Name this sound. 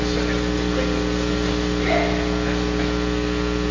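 electrical hum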